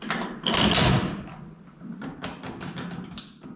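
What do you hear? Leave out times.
Metal parts of a core drill rig being handled and fitted together by hand: a few light clicks.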